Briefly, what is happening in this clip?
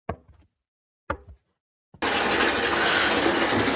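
Two soft thuds.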